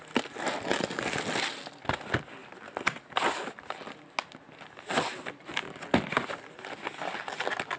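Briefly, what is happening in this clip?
Foil trading-card packs crinkling and rustling as they are handled, with the cardboard of a hobby box being opened and the packs pulled out and stacked. Irregular crackling, with sharp crinkles all through.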